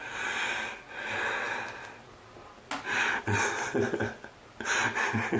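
A man breathing heavily through a face covered in pie cream and slime, two long breaths, then short gasping laughs from about halfway on as he wipes his face.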